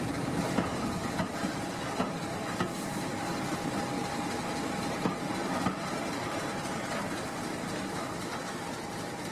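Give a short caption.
Coaches of a departing train rolling past, wheels clicking over the rail joints.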